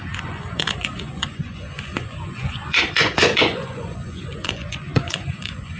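Small plastic clicks and knocks as a PVC end cap is pushed onto and pulled off a PVC pipe, with a quick run of four sharp knocks about halfway through.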